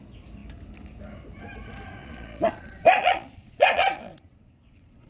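A rooster crowing in the background, then a dog barking loudly about three times around the middle.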